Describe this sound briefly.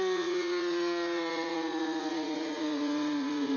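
Kawasaki sport bike on a rolling-road dyno, its engine winding down from high revs after a dyno pull: a loud whine falling slowly and evenly in pitch as the engine, rear wheel and drum coast down.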